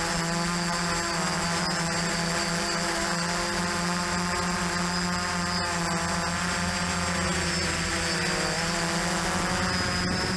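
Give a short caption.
Quadcopter's electric motors and propellers heard close up from the camera mounted on the craft: a steady buzzing hum of several tones that drift up and down in pitch as the motors change speed, with a thin high whine above it.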